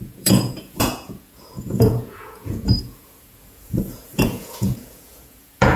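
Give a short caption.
Metal parts of a manual meat grinder clinking and knocking against each other and a hard surface as they are handled. Separate knocks come first.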